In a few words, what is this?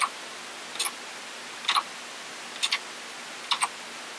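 clock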